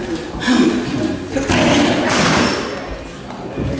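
Boxing gloves striking focus mitts during pad work: a couple of sharp smacks, the loudest about halfway through, each followed by a hissing sound.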